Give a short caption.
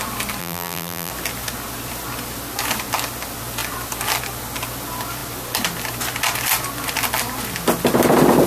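Plastic Rubik's Cube being twisted by hand: irregular clicking of the layers turning, with now and then a sharper snap.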